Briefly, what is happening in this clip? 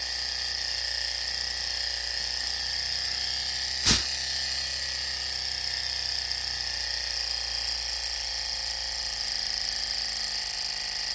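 Small model hot air engine running steadily, its flywheel, piston and linkage giving an even mechanical whir.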